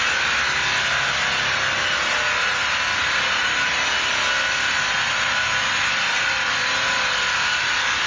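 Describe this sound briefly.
Multi-blade circular rip saw cutting lengthwise through a log as it feeds through: a steady, loud sawing noise with a constant high whine.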